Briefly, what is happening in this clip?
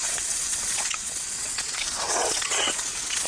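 Meat sizzling on a ridged cast iron grill pan over charcoal, a steady frying hiss, with a few short clicks scattered through it.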